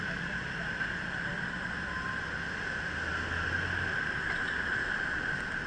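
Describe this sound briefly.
Steady rushing road and wind noise from a bicycle ride through city traffic, picked up by a bike-mounted camera.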